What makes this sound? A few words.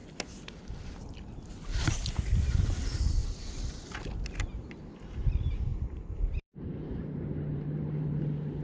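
fishing reel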